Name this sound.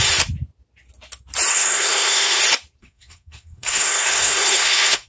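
power drill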